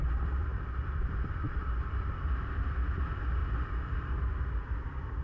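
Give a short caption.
Airflow rushing over the camera microphone of a paraglider in flight: a steady wind rumble.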